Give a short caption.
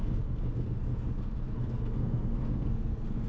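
Cabin noise of an MMI Urby LE CNG city bus, with its Iveco F1C 3.0-litre four-cylinder CNG engine running.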